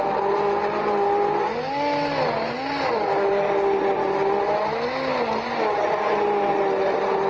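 Hand-held immersion blender running steadily in a stainless steel bowl, blending eggs with ground hemp seed and spices; its motor whine dips in pitch and recovers twice, about two and five seconds in.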